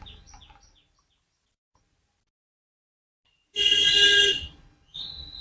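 Indian ringneck parrot calling: a few short falling chirps at the start, then a loud, harsh squawk about three and a half seconds in, followed by a high, steady whistled note near the end.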